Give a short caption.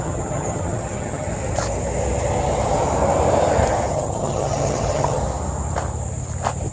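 Steady, high-pitched chorus of insects, one unbroken drone throughout.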